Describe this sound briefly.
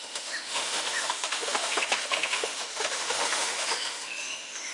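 An elephant feeding on bamboo.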